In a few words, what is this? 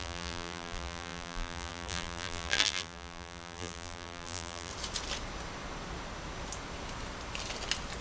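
cat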